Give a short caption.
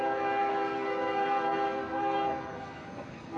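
CSX freight locomotive's Nathan K5HL five-chime air horn sounding a series of long blasts as the train approaches and passes.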